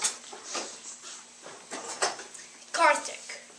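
Glue sputtering in short sharp puffs and clicks as a glue bottle is squeezed upside down. A child's voice makes a brief sound about two and a half seconds in.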